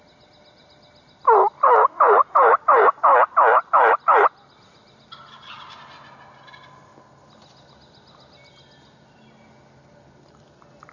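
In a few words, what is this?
turkey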